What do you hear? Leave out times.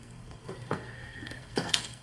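Light handling noises as a small plastic fountain pump, its power cord and plastic tubing are moved about on a plastic bucket lid: a few soft taps and rustles.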